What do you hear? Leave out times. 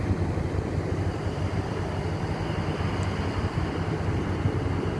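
Passing high-speed ferry's engines drone low and steady, easing a little as it moves off, over the rushing of its wake and wind on the microphone.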